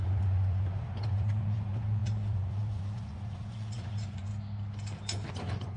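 A steady low mechanical hum. About five seconds in, a short clatter and rattle as a wheelbarrow of compost is tipped into a wooden raised bed.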